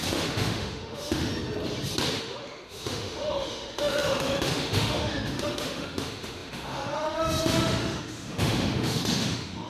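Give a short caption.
Gloved punches and kicks landing on Thai pads: a run of sharp thuds and smacks at irregular intervals, with short vocal calls in between.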